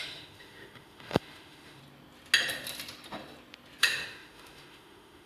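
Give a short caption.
Knife and fork cutting through the crisp fried fyllo pastry around saganaki cheese: a series of short crunches.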